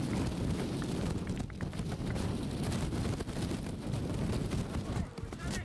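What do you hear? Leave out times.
Outdoor youth football match sound.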